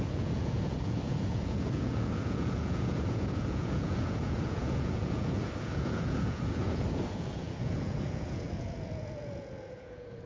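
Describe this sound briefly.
Wind rushing over the microphone and road rumble on an Onyx RCR electric moped at about 48 mph, with a faint electric motor whine.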